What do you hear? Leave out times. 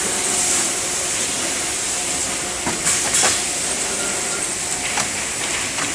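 Automatic car radiator assembly machine running on a factory floor: a steady mechanical hum and hiss with scattered clicks and knocks.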